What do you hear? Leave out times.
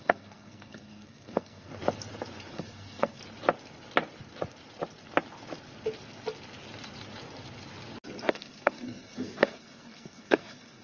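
Kitchen knife chopping tomatoes and green pepper on a plastic cutting board.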